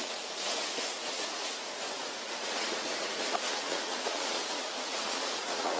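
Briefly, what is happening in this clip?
Storm wind and rough seas breaking against a large ship's bow.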